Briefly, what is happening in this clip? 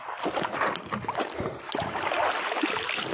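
Lake water sloshing and splashing as a fishing net with its catch of fish is worked at and hauled up out of the water beside a boat, with water streaming and dripping off it.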